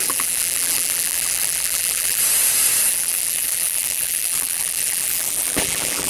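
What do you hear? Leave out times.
Steady high hiss of a butane soldering iron's flame while relay pins are soldered on a circuit board.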